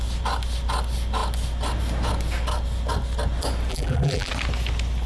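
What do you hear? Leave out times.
Scissors cutting through pattern paper.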